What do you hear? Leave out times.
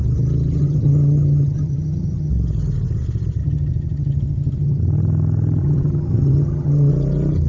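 Yamaha MT-07's 689 cc parallel-twin engine and exhaust under way, recorded without wind noise.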